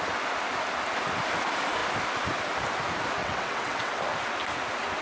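Steady rush of creek water, with a sharp click about four and a half seconds in.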